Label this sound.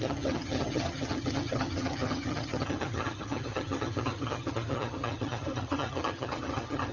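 meat grinder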